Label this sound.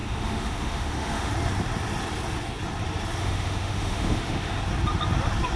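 fire engine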